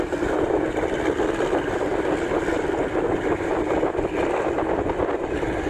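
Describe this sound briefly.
Massey Ferguson half-track tractor's engine running steadily under load as it pulls a rotary tiller through flooded paddy mud.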